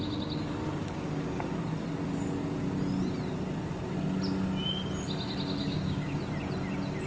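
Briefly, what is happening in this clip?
Songbirds chirping and trilling again and again over a steady low motor drone.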